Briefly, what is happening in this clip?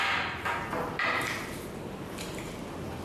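Close-up eating sounds: rice and chicken curry being mixed by hand on plates and eaten, with several short, noisy bursts.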